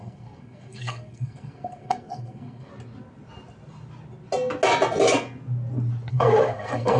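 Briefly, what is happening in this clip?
A metal ladle stirring rice, vegetables and water in an aluminium pressure cooker, scraping and knocking against the pot in a few short bursts.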